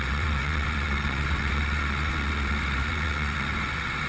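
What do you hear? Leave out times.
Grob light aircraft's piston engine and propeller at take-off power, heard from inside the cockpit: a steady, loud drone through the take-off roll, lift-off and climb.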